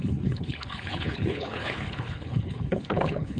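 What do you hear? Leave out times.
Wind buffeting the microphone over water lapping and slapping against a small wooden outrigger canoe, with scattered clicks and rustles of the catch being handled in the boat.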